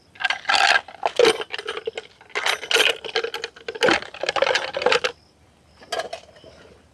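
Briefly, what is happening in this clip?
Clicks, knocks and rustling as a plastic water bottle and small camping-kit items are handled and set down.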